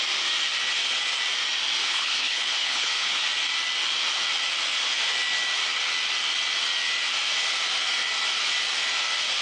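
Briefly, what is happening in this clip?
Electric sheep shears running steadily with a constant high buzz, the handpiece cutting through a ram's wool fleece.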